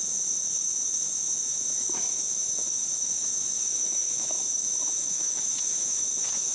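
Steady high-pitched insect chorus droning without a break. A few faint clicks and rustles of the camera being handled sound over it.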